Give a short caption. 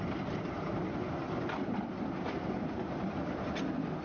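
TU2 diesel-electric narrow-gauge locomotive running.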